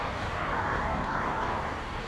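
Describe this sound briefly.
Road traffic going by.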